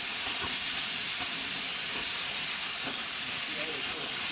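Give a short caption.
Oxy-fuel cutting torch running steadily with a loud hiss as it cuts through the steel tooth pockets on an auger flight.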